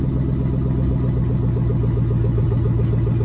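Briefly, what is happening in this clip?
2003 Chevrolet Silverado 1500 engine cold-starting through a DynoMax Race Bullet mini muffler.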